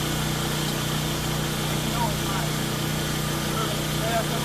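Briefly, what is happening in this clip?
Large portable generator engine, a 14,500-watt Westinghouse, running steadily at a constant pitch with an even hum.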